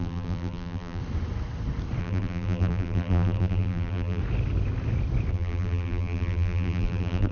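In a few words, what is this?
wind noise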